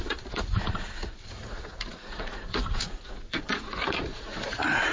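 Irregular sharp knocks and thuds on the deck of a small wooden boat as a freshly gaffed yellowspotted trevally and the gaff and rod are handled and knock against the boards.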